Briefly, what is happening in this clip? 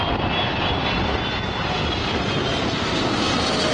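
Boeing 777-300ER's GE90 turbofans on final approach, flying low overhead.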